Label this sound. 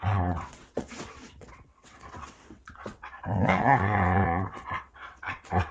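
dog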